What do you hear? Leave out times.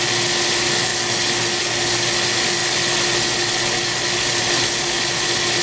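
CNC cylindrical grinder straight-grinding a long steel shaft under a flood of coolant: a steady, even machine noise with the hiss of the coolant spray, a constant hum and a fainter higher whine.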